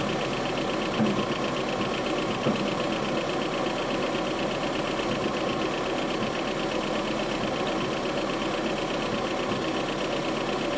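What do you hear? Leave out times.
Vehicle engine idling steadily, heard from inside the car's cabin.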